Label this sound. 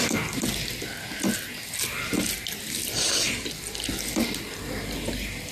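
chewing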